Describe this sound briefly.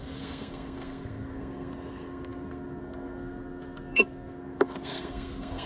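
Electric trolling motor humming steadily, with a few light clicks and knocks over it.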